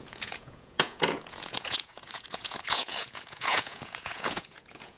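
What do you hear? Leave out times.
Glossy wrapper of a hockey trading-card pack being torn and crinkled open, in irregular crackly bursts.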